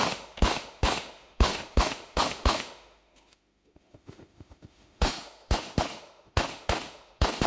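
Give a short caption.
Handgun fired in quick strings at a practical-shooting stage.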